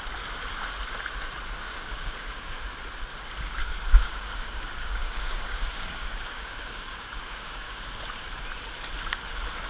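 Fast whitewater rapids on a river in high water rushing steadily around a kayak, with paddle strokes and water splashing over the bow, under a low rumble. A single loud thump comes about three and a half seconds in.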